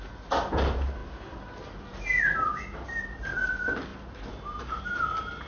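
A thump just under half a second in, then a person whistling a casual tune of a few short, gliding notes.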